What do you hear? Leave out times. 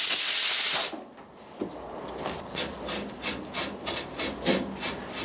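Compressed-air blow gun hissing steadily as it blows packed debris out of a stepper motor's pinion gear teeth.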